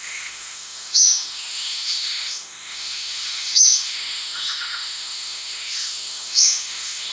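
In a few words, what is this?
bird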